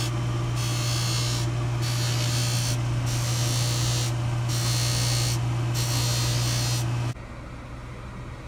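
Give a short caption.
Baldor polishing lathe's electric motor running with a steady hum, while a ring is pressed again and again against the spinning spiral-sewn cotton buff charged with tripoli compound, giving a string of short hissing bursts.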